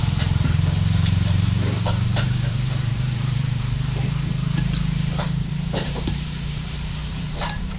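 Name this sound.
engine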